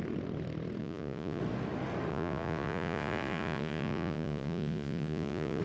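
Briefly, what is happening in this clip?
A pack of minimoto race bikes' small engines droning together at high revs as they race past.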